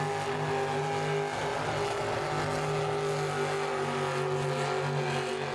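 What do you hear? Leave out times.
V-8 engine of a modified pulling tractor running hard at high revs while pulling a weight-transfer sled, its pitch sagging and recovering a few times under the load.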